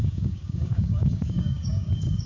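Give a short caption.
A steady low rumble throughout.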